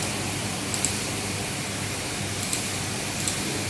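A few faint, spaced-out clicks from operating a computer (mouse and keys) over a steady low hiss.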